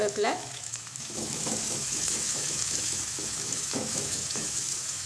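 Chopped onions and curry leaves sizzling in hot oil in an aluminium kadai, with a steady hiss, while a wooden spatula stirs them with light scraping strokes from about a second in.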